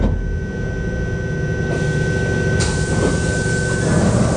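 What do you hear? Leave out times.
Inside a Lidingöbanan A30B tram: a steady electric hum with a high whine, patches of hiss and a few rattles.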